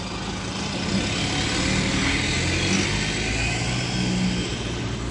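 Steady low hum from a ZiU-682G trolleybus standing with its doors open, mixed with city traffic noise; it swells a little in the middle.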